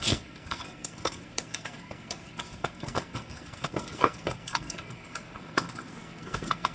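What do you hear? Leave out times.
Irregular clicks, taps and light clatter of metal parts being handled on a DeSisti 1K lamp fixture under repair: the lamp holder, housing and screwdriver knocking together, with a low steady hum underneath.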